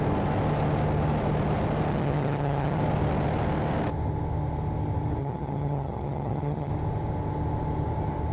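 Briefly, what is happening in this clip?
Land Africa ultralight's Rotax engine and propeller droning steadily at cruise power, heard from inside the open cockpit.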